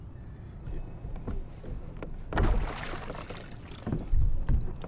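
Water splashing around a small kayak: a sudden splash about two and a half seconds in that washes on for about a second, then a low thump a little later.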